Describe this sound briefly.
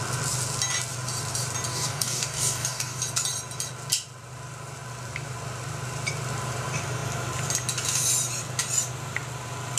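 Metal utensils clinking and scraping as salad is tossed and a spatula works the hot teppanyaki griddle, with butter sizzling on the steel plate. A steady low hum is heard behind it.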